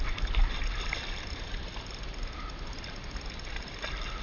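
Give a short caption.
Low wind rumble on the camera microphone with faint handling scuffs.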